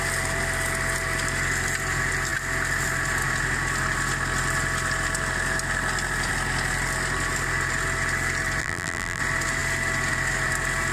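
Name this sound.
tractor engine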